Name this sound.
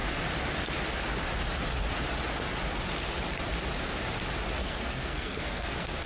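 rain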